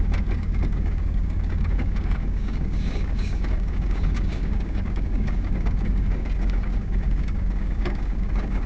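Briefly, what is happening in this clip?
Vehicle engine idling, heard from inside the cabin as a low steady hum, with a few light ticks scattered through it.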